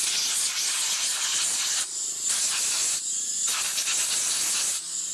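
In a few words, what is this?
spray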